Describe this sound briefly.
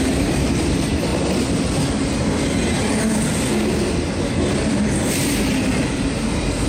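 Autorack freight cars rolling past close by: a loud, steady rumble of steel wheels on rail, with a few sharper clacks.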